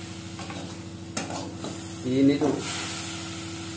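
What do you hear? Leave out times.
A steel spatula stirs and scrapes ground onion-garlic masala paste frying in a metal kadai, with sizzling and a few sharp clicks of the spatula against the pan. A steady low hum runs underneath.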